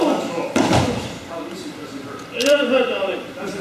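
A sharp slap on a padded mat about a second in, typical of a pinned aikido partner striking the mat, with a smaller knock near the third second. Low voices can be heard around them.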